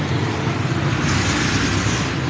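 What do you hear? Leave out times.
Steady background road traffic noise.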